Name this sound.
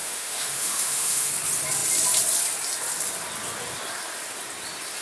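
ambience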